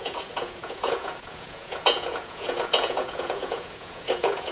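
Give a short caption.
A red LPG gas regulator and a flexible gas hose being handled and pushed together: irregular small clicks, taps and rubbing as the hose end is worked onto the regulator's outlet.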